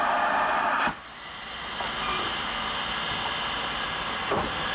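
Ukko-Pekka, a VR Class Hr1 steam locomotive, pulling slowly away: a loud hiss of steam cuts off suddenly about a second in, followed by the steady running noise of the locomotive, with one short sharp sound about four and a half seconds in.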